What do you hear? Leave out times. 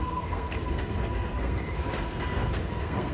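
R188 subway trains running on elevated steel track: a steady heavy rumble of wheels on rail with a rattle of clicks.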